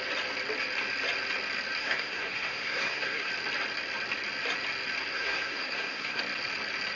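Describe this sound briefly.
Striking train of a Black Forest 'Surrer' clock: a steady whirring.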